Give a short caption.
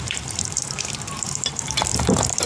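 Leftover water dripping and trickling from the drained pipework, with scattered clicks and knocks of a large steel pipe wrench being fitted and adjusted around the regulator's union nut.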